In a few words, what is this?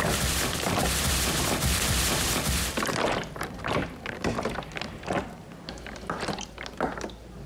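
sand scratching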